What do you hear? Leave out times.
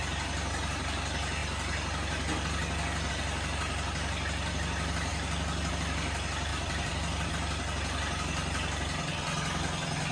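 1937 Allis-Chalmers WC tractor's four-cylinder engine running steadily at idle.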